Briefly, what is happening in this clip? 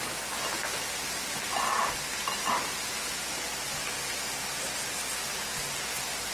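Chopped onion frying in olive oil in a pan, a steady sizzle.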